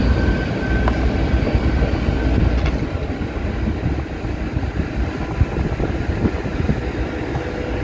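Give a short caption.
Two coupled Arriva Stadler FLIRT multiple units passing empty, with a steady low rumble of wheels on track.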